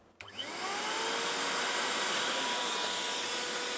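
A switch clicks, then a portable electric air blower starts: its motor spins up with a rising whine and settles into a steady hum over a loud rush of air.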